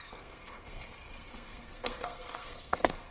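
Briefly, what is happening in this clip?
A metal clank.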